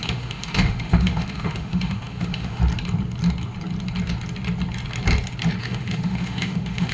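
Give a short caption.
Quantum Accurist baitcasting reel being cranked to wind braided line onto its spool under tension.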